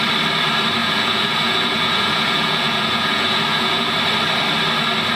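Avatar MBR-650 16.5 cm car-audio midrange speaker playing a loud, steady noise-like test signal, even and without rhythm.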